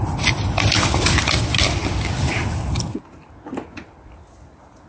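Great Pyrenees chewing a small black plastic plant pot: a run of sharp plastic crunches and cracks for about three seconds, then it cuts off suddenly, leaving near quiet with a couple of faint clicks.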